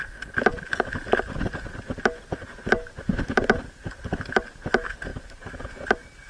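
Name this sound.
footsteps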